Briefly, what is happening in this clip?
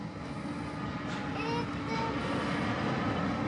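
Diesel-hauled freight train approaching and passing, its locomotive engine and wheel noise growing steadily louder.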